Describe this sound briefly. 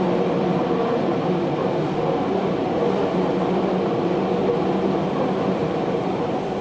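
Running sound inside a Nagoya Municipal Subway 6050-series train car, with wheels on rail and traction motors loud at speed.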